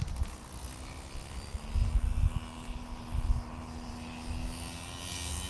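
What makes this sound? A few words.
wind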